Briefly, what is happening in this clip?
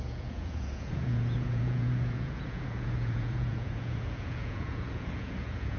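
Urban road traffic: motor vehicles running past.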